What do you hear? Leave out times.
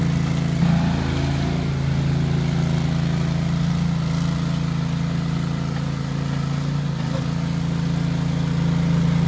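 Ramrod 750A stand-on mini skid loader's engine running steadily as the machine is driven about, swelling and easing a little in level.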